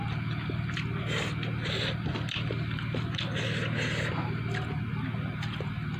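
Eating by hand: chewing and mouth sounds while fingers mix rice and fried fish on a metal plate, with scattered small clicks. A sharp click comes about two seconds in and another a second later, over a steady low hum.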